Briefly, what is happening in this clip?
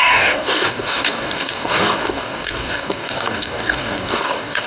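Eating sounds: chewing and breathing in short bursts, with sharp clicks of wooden chopsticks against a wooden cup.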